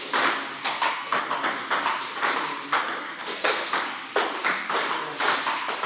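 Table tennis forehand rally: the celluloid ball clicking off rubber paddles and bouncing on the table in a quick, steady rhythm, several sharp clicks a second, often in close pairs of hit and bounce, each with a short echo.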